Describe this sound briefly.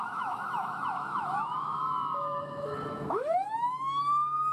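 Emergency vehicle sirens of a responding ambulance and fire department pickup.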